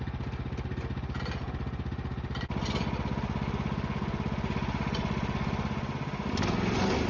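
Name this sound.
sawmill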